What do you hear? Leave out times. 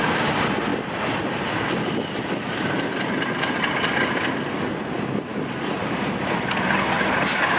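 Diesel freight locomotive running slowly past, hauling a long train of hopper wagons, with the wagons' wheels rolling on the rails.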